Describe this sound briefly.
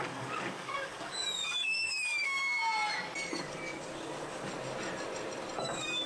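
Clay-slicing machine in a pottery factory cutting extruded clay logs into discs.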